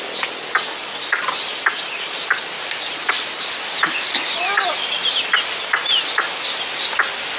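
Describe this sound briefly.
White-breasted waterhen (ruak-ruak) calling.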